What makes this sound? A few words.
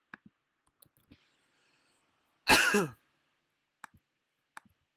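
cough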